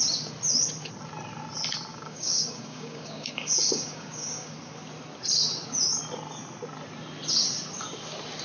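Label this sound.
animal call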